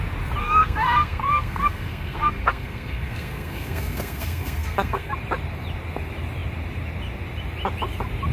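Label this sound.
chicken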